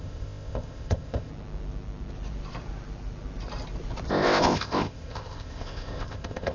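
Small clicks and scrapes of a desoldered daughterboard module's pin row being worked loose in a circuit board's through-holes, with a brief louder scraping rustle about four seconds in and a couple of sharper clicks near the end.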